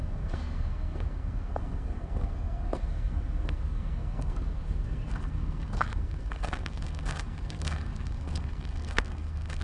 Rolandufer, Berlin, Germany - walking
Sonopoetic paths Berlin